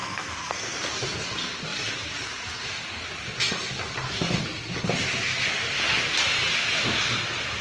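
Raw shrimp being tipped from a plastic basket into a styrofoam box, then spread around by hand: a few sharp knocks about three and a half and four and a half seconds in, and a rustling slither of shrimp toward the end, over a steady hiss.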